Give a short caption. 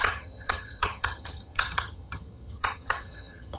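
Silicone pop-it fidget toy bubbles being pressed through with the fingertips, giving a run of quick, irregular pops.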